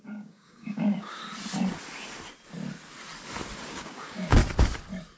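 A series of short, low grunting calls from outside the tent, which the camper takes for a leopard. Two loud knocks about four and a half seconds in.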